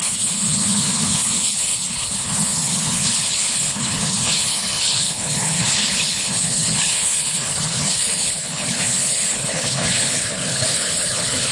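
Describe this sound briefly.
Narrow-gauge steam locomotive pulling away with its carriages, with a steady hiss of steam from its open cylinder drain cocks.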